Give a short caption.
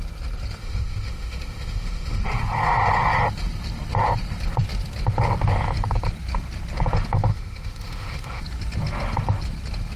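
A steady low rumble of wind and sea on a small boat.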